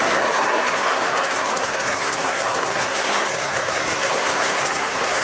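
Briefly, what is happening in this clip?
Tinplate model train running on metal track, heard from a wagon at the tail of the train: a steady metallic rattle of wheels on the rails, with rapid fine clicking.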